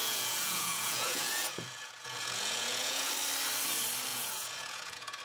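Radial arm saw running and crosscutting a wooden board, its tone sagging and recovering under load. About one and a half seconds in there is a sharp knock and a brief dip where the blade catches on a knot in the board, then the cut carries on and the noise tails off near the end.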